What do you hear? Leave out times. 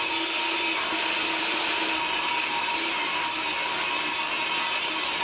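Portable jobsite table saw ripping a full sheet of plywood, the blade cutting steadily through the wood with the motor holding an even pitch under load.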